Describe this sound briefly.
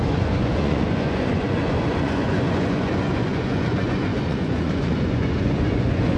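Freight cars of a BNSF train (boxcars, covered hoppers, tank cars) rolling past at track speed: the steady rumble and rattle of steel wheels on rail and the cars' running gear, at an even level throughout.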